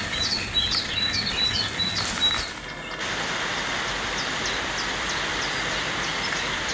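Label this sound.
bird and stream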